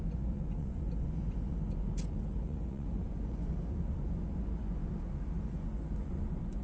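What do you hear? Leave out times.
Steady low rumble of a car's engine and tyres heard from inside the cabin while driving on a highway, with a few faint, irregular ticks.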